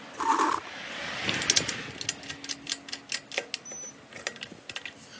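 Scattered light metallic clicks and clinks of lug nuts being spun onto a car wheel's studs by hand, with rubbing and handling noise close to the microphone.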